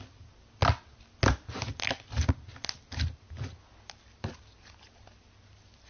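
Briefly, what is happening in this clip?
Slime poked, squeezed and stretched by hand, giving a string of sharp, irregular pops and clicks as trapped air bursts. They come in runs, sometimes several in quick succession, with short pauses between.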